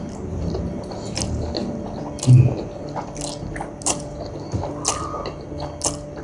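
Instant noodles being slurped and chewed: a string of short, sharp slurps and wet mouth sounds, about one a second, the loudest nearly two and a half seconds in.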